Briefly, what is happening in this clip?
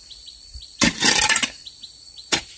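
Irregular knocks, taps and scrapes of work by hand.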